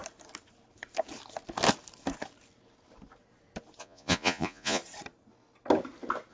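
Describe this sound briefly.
An Upper Deck Premier hockey card box being torn open and its pack's wrapper ripped and crinkled, in a string of short sudden bursts.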